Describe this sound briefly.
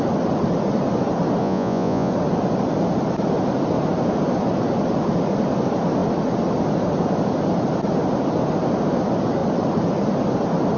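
Steady, even rushing noise with no tones or rhythm, its weight in the low-middle range under a fainter hiss. It is the 'space sound' played for Pluto's moon Charon: a sonification, not a sound carried through space.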